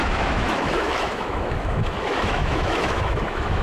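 Steady rushing of wind and lake water lapping at the shore, easing off slightly toward the end.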